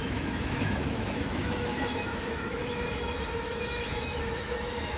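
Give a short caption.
Intermodal freight train's container and trailer cars rolling past: a steady rumble of wheels on rail with a continuous high squeal of wheels and flanges over it.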